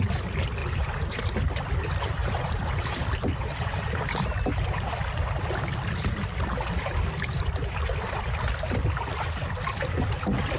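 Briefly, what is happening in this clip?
Single wooden paddle stroking the water beside a small wooden outrigger canoe, with water sloshing and wind on the microphone. A few sharp knocks stand out.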